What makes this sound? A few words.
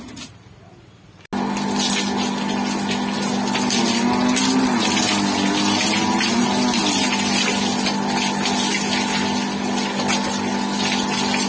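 water pump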